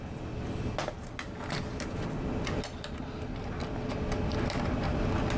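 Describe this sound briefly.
Irregular small plastic clicks and scrapes as a tool pries at the floppy drive's ribbon-cable connector latch on an AST Ascentia J laptop motherboard, with the board being handled.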